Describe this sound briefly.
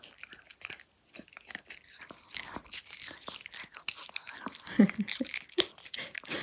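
Maltese dog eagerly licking and smacking at a squeeze-tube lickable treat, with quick, irregular wet clicks of tongue and lips.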